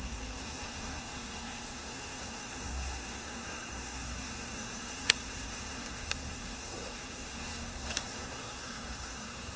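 Steady electrical-sounding hum of room tone with a low uneven rumble underneath, and two sharp clicks about a second apart just past the middle.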